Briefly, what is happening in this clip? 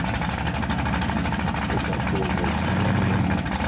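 Drag-racing Fox-body Ford Mustang at the starting line: its engine runs rough and uneven.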